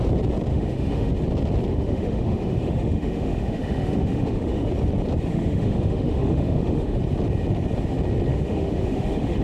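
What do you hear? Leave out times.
Steady running noise of a passenger train rolling along the track at speed, heard from an open carriage window.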